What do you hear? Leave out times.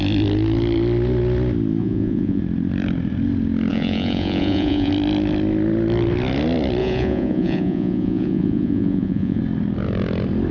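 Apollo RXF 150 pit bike's single-cylinder four-stroke engine being ridden, its pitch rising and falling again and again as the throttle opens and closes, with several short bursts of rushing noise and a loose clatter over it.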